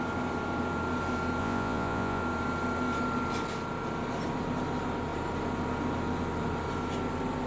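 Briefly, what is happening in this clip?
Inside a Hiroshima Electric Railway 800-series streetcar, the tram running with a steady whine over rumbling wheel and rail noise, very noisy throughout.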